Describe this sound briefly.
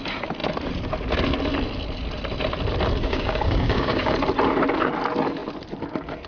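A 2020 Polygon Siskiu D7 mountain bike being ridden over a rocky trail: tyres rolling and crunching over loose stones, with many knocks and rattles.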